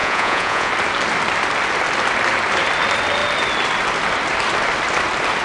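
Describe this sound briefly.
Concert audience applauding, starting suddenly and holding steady.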